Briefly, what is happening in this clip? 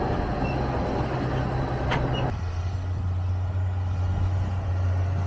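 Engine of an off-road 4x4 truck running steadily while driving.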